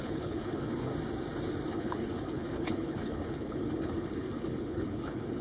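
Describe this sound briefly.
A vehicle engine idling steadily.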